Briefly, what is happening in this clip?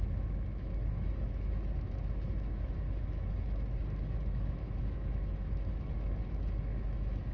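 Steady road noise heard inside a car cruising on a wet expressway: the low drone of tyres and engine, with a faint steady hum above it.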